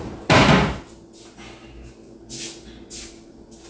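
A single loud household bang about half a second in, of the kind a cupboard door or similar kitchen fitting makes when it shuts. It is followed by several short, soft rustling or scraping sounds.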